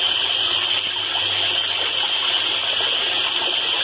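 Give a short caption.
Newly replaced float valve spraying water into a water tank: a steady hissing rush of the tank refilling.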